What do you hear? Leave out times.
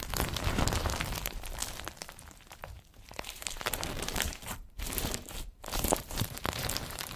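Clear bead-filled crunchy slime being squeezed, pressed and stretched by hand, squishing and crunching in irregular waves broken by short pauses between presses.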